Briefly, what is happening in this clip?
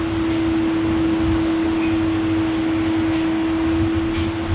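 Pedestal electric fan running: a steady airy hiss with an uneven low rumble, with one steady held tone over it.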